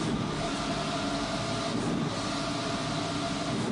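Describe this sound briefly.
Wide-format inkjet printer printing a banner: the print-head carriage sweeps back and forth with a steady motor whine and hiss.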